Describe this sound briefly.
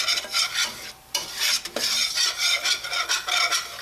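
A whisk scraping rapidly round a non-stick frying pan, beating mayonnaise, flour and bouillon granules into a thick paste.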